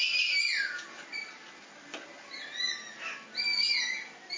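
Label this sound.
puppy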